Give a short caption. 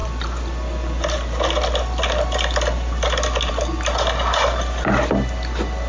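A plastic food container is handled on a table, with a run of light clicks and rustling.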